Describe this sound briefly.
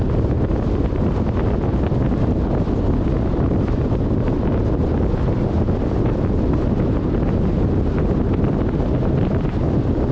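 Steady low rush of wind and road noise from a car driving at highway speed, with wind buffeting the microphone.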